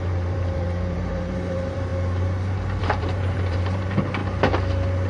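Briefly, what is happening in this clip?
Komatsu PC200 hydraulic excavator's diesel engine running steadily under digging load, with a low hum and a constant whine. Its steel bucket scrapes and knocks against rock several times.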